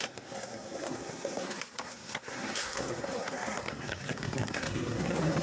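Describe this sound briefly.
Skateboard wheels rolling over paving stones and concrete, broken by sharp clacks of the board popping and landing tricks.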